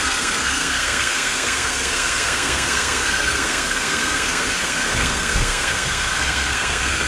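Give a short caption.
Sewer jetter running: a steady hiss and rush of high-pressure water driving a Warthog root-cutting nozzle through the drain line. It gets louder.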